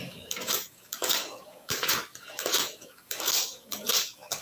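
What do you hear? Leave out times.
A stack of thin white sheets and clear plastic shoe-box panels being flipped through and counted by hand: rapid, irregular clicking and rustling as each sheet is lifted and let go, with short pauses.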